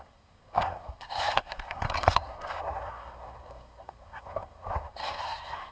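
Pea gravel being scraped and crunched, in two spells: one starting about half a second in and lasting about a second and a half, and a shorter one about four and a half seconds in.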